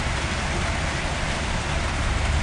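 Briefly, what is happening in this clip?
Steady rain falling.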